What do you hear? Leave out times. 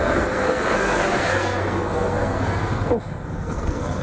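LML Vespa scooter running along at low speed, its engine a low hum.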